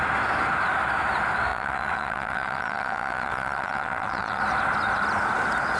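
Rolling noise of a receding passenger train, a steady rushing of wheels on rail that slowly fades as it runs into the distance. Birds chirp faintly over it in the second half.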